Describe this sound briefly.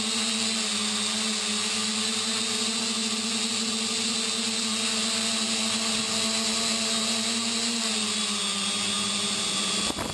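V-tail quadcopter's electric motors and propellers whining steadily, heard close up from the onboard camera.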